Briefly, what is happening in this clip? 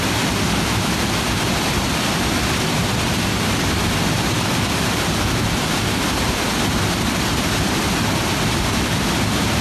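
Water of the Active Pool, the terraced concrete waterfall at the Fort Worth Water Gardens, cascading down its stepped tiers into the sunken pool: a steady, even rush of falling water.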